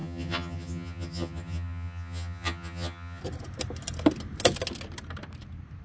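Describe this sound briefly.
Irregular clicks, scrapes and knocks of a putty knife prying at a pickup truck side mirror's plastic housing and glass.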